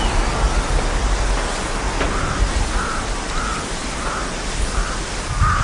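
A crow cawing over and over, a string of short, harsh caws about one every two-thirds of a second, starting about two seconds in.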